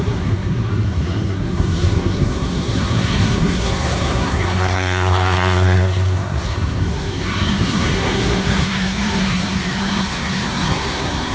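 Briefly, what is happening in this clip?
Radio-controlled model helicopter flying overhead, its rotor and motor making a steady pitched drone with a high whine.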